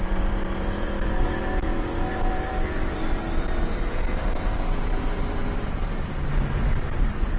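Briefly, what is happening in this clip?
Shelby GT350's V8 engine at racing speed, heard from inside the car.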